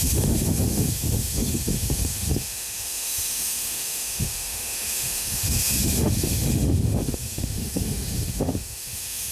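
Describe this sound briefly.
Miniature 15-inch-gauge steam locomotive pulling away from a standstill: loud hissing steam from its open cylinder drain cocks over a run of low exhaust chuffs.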